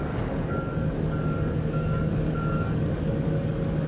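Volvo high-reach demolition excavator's travel alarm beeping, a little under two beeps a second, over its running diesel engine. The beeping stops about two and a half seconds in, and the engine sound drops about a second later.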